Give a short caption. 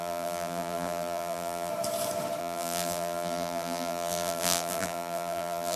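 Bible pages being leafed through at a lectern: a few short rustles of paper over a faint steady tone.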